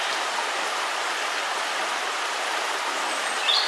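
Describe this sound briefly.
A shallow river flows over stones with a steady, even rush of water. Short, high bird chirps come through now and then.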